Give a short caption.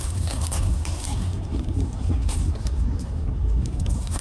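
Crisp, charred Neapolitan pizza crust crackling and tearing as slices are pulled apart by hand.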